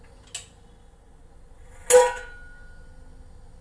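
Steel kitchen utensils clanking: a light click about half a second in, then one sharp metallic clank about two seconds in that rings on briefly.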